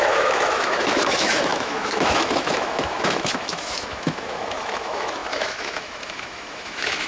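Skateboard wheels rolling on asphalt, with a run of sharp clacks and knocks from about one to three and a half seconds in as the wooden deck hits the pavement.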